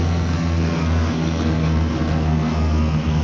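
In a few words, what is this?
propeller aircraft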